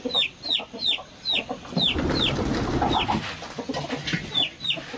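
Chickens calling: a run of short, high, falling peeps, about two a second, with a brief break near the middle. Rustling noise underneath for a second or so partway through.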